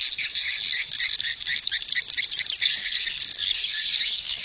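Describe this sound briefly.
Swiftlet lure call (suara panggil walet): a dense, continuous twittering of rapid high-pitched swiftlet chirps, played to draw swiftlets to a swiftlet house.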